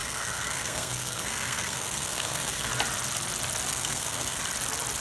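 Steady whirring hum and rush of a kitchen fan, with a couple of faint ticks about two and a half seconds in.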